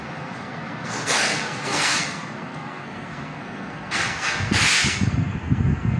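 Steady airflow hiss of a Midea 24,000 BTU ductless inverter wall unit running, broken by short hissing bursts, two about a second in and two about four seconds in. Low, uneven rumbling comes in near the end.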